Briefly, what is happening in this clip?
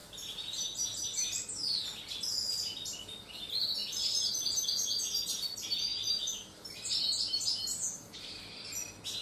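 European goldfinches singing.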